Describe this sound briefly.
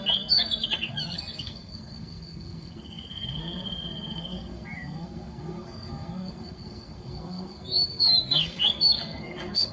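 Oriental magpie-robin (kacer) singing loud, varied whistles and chirps in three bouts.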